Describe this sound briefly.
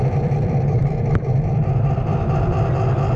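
Onewheel electric board riding on asphalt, heard from a camera mounted low on the board: a steady low hum and rumble of the motor and tyre on the road, with car traffic around it.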